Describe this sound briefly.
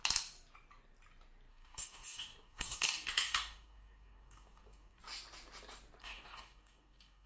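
Close, wet sucking and slurping as snail meat is sucked out of the shells in coconut-milk sauce, in short irregular pulls with pauses between.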